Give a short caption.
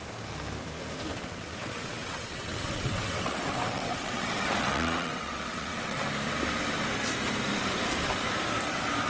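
Turbo-diesel 4WD engines running at low revs as the vehicles crawl through deep ruts.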